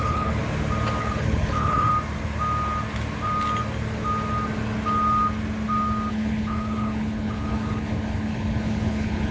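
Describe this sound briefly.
Hyundai R320LC-9 excavator's Cummins QSC diesel engine running steadily.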